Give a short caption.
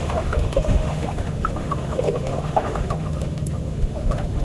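Water sloshing and lapping against the hull of a small outrigger boat, in uneven surges, over a steady low hum, with a few small knocks.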